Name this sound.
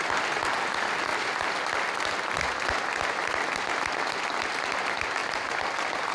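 applause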